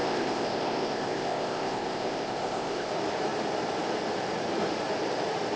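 A steady, even hiss with no distinct knocks or clinks.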